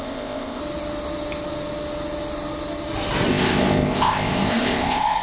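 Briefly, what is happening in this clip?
Hydraulic Steinex stone splitter running with a steady hum.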